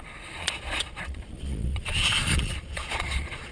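Handling noise from a small camera being carried and set down: a few knocks and some rubbing and rustling, over a steady low wind rumble on the microphone.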